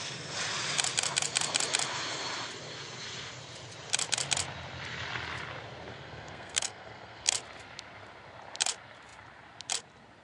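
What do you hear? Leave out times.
MiG-21bis's Tumansky R-25-300 turbojet going past on landing.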